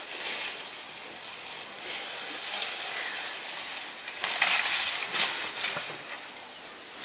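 Leaves and twigs rustling and crackling as an African elephant bull pulls at bushes while feeding, loudest about four to five seconds in. A few faint, short bird chirps come now and then.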